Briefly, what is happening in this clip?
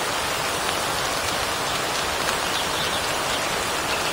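Steady, even hiss of rain blended with the boiling and steam venting of a geothermal hot spring, with a few faint bird chirps now and then.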